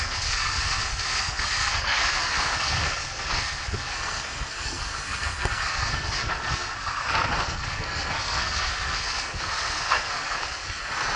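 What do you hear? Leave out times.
Skis hissing and scraping over hard-packed snow during a fast run, with heavy wind buffeting on the microphone. The scraping swells now and then.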